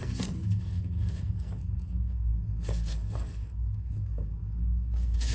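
A stiff paper sheet rustling and crackling in short bursts as it is handled, over a steady low rumble of a car engine running.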